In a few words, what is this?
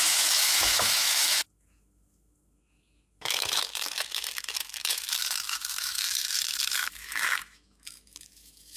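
frying pan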